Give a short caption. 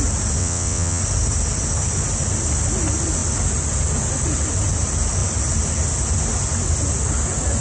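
Steady, unbroken high-pitched buzzing of a cicada chorus, over a low steady background rumble.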